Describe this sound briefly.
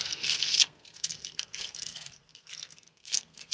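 Plastic film and tissue wrapping crinkling and tearing as the parts of a DIY wall clock kit are unwrapped by hand.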